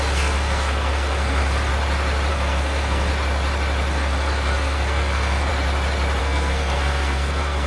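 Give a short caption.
Crane truck's engine running steadily at a constant speed.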